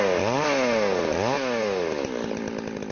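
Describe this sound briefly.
Farmertec Holzfforma G660 two-stroke chainsaw revved in short bursts that fall away.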